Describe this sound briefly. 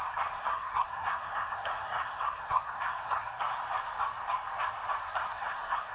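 Model railway train running along the layout track, heard from on board.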